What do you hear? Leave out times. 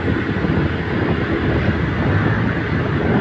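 Steady wind and road noise from riding a motorcycle through traffic.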